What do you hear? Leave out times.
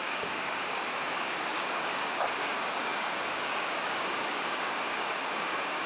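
Steady rush of a river running over rocks in a gorge.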